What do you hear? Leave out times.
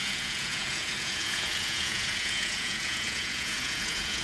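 Capsule Plarail Hankyu 9000 series toy motor cars running on plastic track: their small motors and gears whir steadily, with a high whine that wavers a little as the trains circle.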